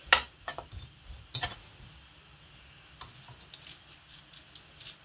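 A kitchen knife cutting raw meat held over a cooking pot, with a few sharp clicks and light knocks as the blade and the cut pieces hit the pot. The two loudest come about a third of a second and one and a half seconds in.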